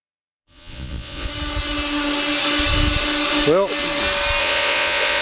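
A power tool running steadily at one pitch in the background, starting about half a second in, with wind rumbling on the microphone.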